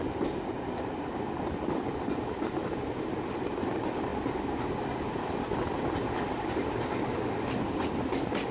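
Railway passenger carriage running along the track: a steady rolling rumble of wheels on rail, with sharp wheel clicks scattered through it and several in quick succession near the end.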